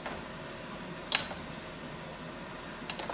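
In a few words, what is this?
cooking utensils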